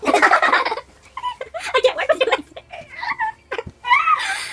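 Girls laughing hard in fits of giggling, ending in a high-pitched squealing laugh near the end.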